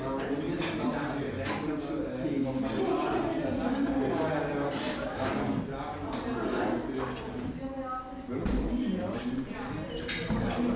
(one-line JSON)
{"title": "Zürich West, Schweiz - Wurst & Moritz", "date": "2014-12-31 12:30:00", "description": "Wurst & Moritz, Hardstr. 318, 8005 Zürich", "latitude": "47.39", "longitude": "8.52", "altitude": "409", "timezone": "Europe/Zurich"}